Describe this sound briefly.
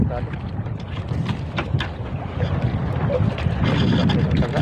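Wind rumbling on the microphone over the wash of the sea, steady throughout.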